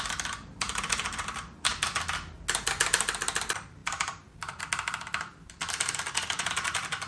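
Fast typing on a Logitech POP Keys mechanical keyboard with TTC Brown tactile switches: quick key clicks in about five runs, each broken off by a brief pause.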